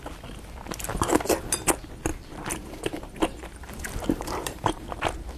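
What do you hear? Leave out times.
Close-up chewing and biting of taro and sweet potato balls: crunching and wet mouth sounds in bursts with short pauses, mixed with sharp clicks.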